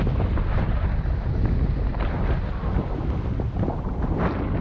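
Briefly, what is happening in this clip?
Loud wind buffeting the camera microphone in paraglider flight: a dense, low rumble of rushing air that surges and eases.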